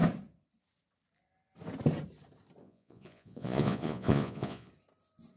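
A hard thunk as a tortoise's shell is set down on a jeep's metal rear bed, then a clatter of shells knocking and scraping against the metal floor, loudest a couple of times in the second half.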